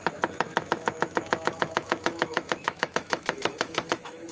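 Kitchen knife slicing a red onion on a cutting board in quick, even strokes, about seven a second, each a sharp tap of the blade on the board, with a brief pause near the end.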